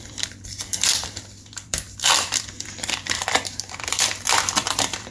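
Foil wrapper of a trading-card pack crinkling and tearing as it is opened by hand, in irregular crackles, the loudest about two seconds in.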